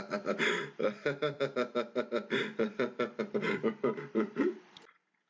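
A man laughing hard: a long run of quick voiced "ha" pulses, about five a second, that dies away about five seconds in.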